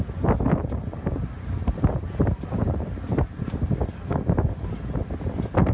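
Wind buffeting the microphone on the open deck of a moving ferry: loud, irregular gusts.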